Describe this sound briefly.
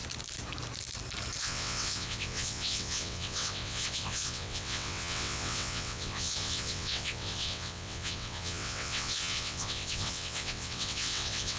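Chihuahua faintly crunching and chewing a raw napa cabbage leaf: scattered soft crunches and tearing sounds, with a few louder crunches.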